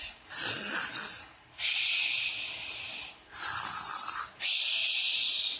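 A child making pretend snoring sounds with her mouth: four long, hissing breaths in a slow in-and-out rhythm.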